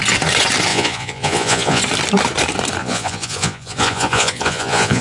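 Aluminium foil crinkling as hands crumple and press it into shape, a dense run of irregular crackles.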